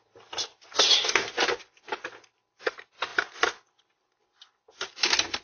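A stroller being pulled and pushed over a concrete walkway, with footsteps: a handful of irregular clattering, scraping bursts, the longest about a second in.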